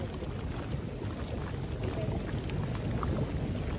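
Hot tub with its jets running, the water churning and bubbling in a steady, deep wash of noise.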